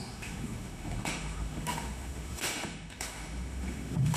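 Badminton rackets striking a shuttlecock in a fast rally, sharp cracks about every two-thirds of a second, with short shoe squeaks on the wooden court. Near the end a hit comes with a heavy footfall thud, the loudest sound.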